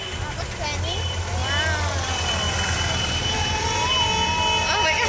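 Golf carts driving past with a steady low motor hum, with people's voices over it and a voice breaking into laughter near the end.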